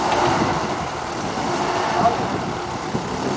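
Four-wheel-drive engines running under load during a mud recovery on a tow strap, their pitch rising and falling.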